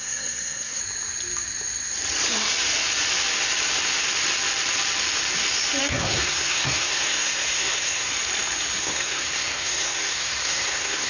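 An egg frying in a pan, with a steady sizzle that grows louder about two and a half seconds in. Two short knocks sound near the middle.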